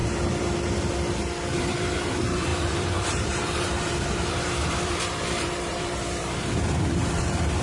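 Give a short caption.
Pressure washer running with a steady motor hum while its wand sprays a hissing jet of water onto a car's bodywork and wheel.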